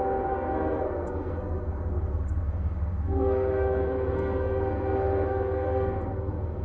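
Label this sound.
train horn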